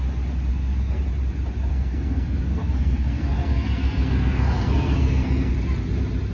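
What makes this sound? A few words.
vehicle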